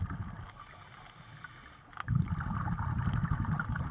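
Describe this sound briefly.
Scuba diver's regulator underwater.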